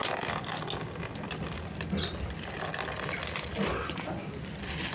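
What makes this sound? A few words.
dripping water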